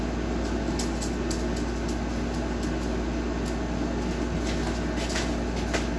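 A small dog's claws clicking lightly and irregularly on a hardwood floor as it walks, over a steady low household hum.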